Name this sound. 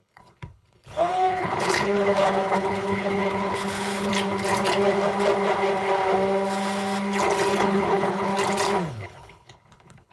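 stick blender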